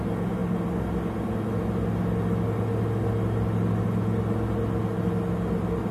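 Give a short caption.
Engine of a customized 1948 Dodge panel truck idling steadily, a low even rumble with no revving.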